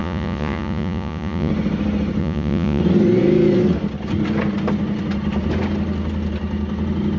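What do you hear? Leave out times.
Side-by-side UTV engine running under throttle, its pitch rising and falling again and again as it revs up and eases off.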